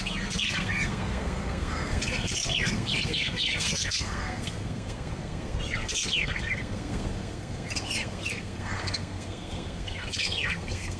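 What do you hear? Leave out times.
Lovebirds chirping.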